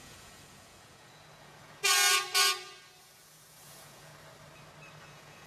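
Train horn sounding two short, loud blasts about two seconds in, the second shorter than the first, over a steady low diesel engine hum.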